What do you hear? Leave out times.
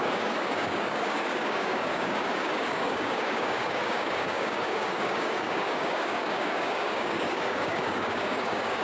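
Steady rush of flowing stream water.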